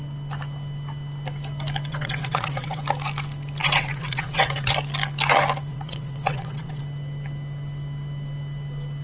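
Foil wrapper of a trading-card packet being torn open and crumpled: a run of sharp crackles that starts about two seconds in, is loudest in the middle and dies away about seven seconds in, over a steady low hum.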